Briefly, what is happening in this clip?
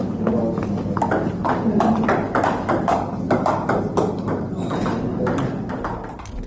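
Table tennis rally.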